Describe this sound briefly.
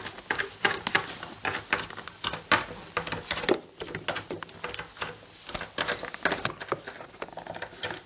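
Rapid, irregular clicking and tapping of small hard parts as fingers and a pointed tool work the knobs and fittings of a Tascam M-06ST mixing console.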